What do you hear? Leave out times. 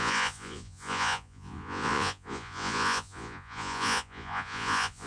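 A spoon digging into a cup packed with a starch and soap mixture.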